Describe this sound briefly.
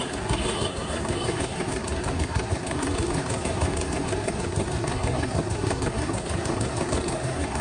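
Engine-driven sugarcane juice crusher running steadily, with a fast, even knocking beat.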